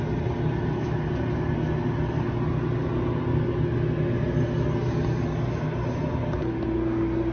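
Steady low machine hum with a held droning tone that grows stronger about six and a half seconds in.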